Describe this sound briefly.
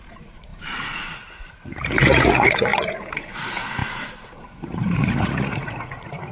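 A diver breathing underwater through a scuba regulator.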